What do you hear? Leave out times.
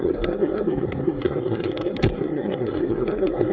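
Road bicycle riding at speed, heard from a bike-mounted camera: a steady rushing hum of wind and tyres on rough road, with frequent small clicks and knocks.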